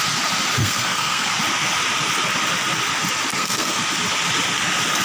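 Steady rushing noise of flowing river water, with a short low bump about half a second in.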